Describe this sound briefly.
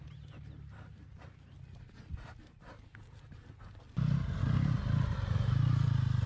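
A ridden horse moving, its hooves and tack giving irregular clicks and knocks over a low rumble.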